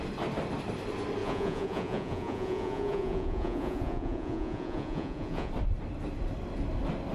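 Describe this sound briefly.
JR 115 series 300 subseries electric train pulling into a station and slowing, its wheels clacking over the rail joints, louder as it draws alongside.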